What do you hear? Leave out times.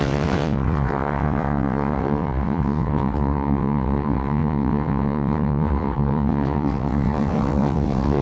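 Car driving along a road, with a steady rumble of engine and tyres heard from inside the cabin.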